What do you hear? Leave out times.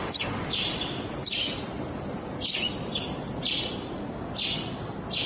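Bird chirping.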